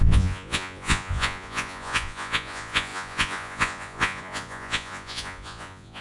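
Small audience applauding, with individual claps standing out and a low thump just after it begins; the applause dies away near the end.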